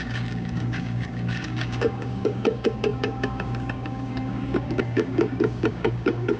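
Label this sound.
knocking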